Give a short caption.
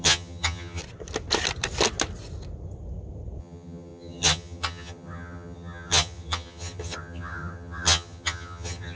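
Spring-powered bolt-action M40A3 airsoft sniper rifle firing repeatedly.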